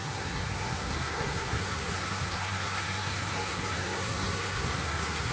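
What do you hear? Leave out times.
Rice combine harvester running under load as it cuts and threshes, a steady mechanical din of engine and machinery with a hiss of crop and straw.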